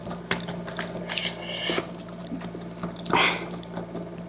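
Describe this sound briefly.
Soft chewing of pasta, with a few light clicks and short wet mouth noises.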